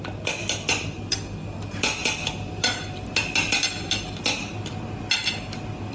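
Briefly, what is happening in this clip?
Knife and fork clinking and scraping against a ceramic plate while cutting up and mashing food, in quick clusters of sharp ringing taps with short pauses between them.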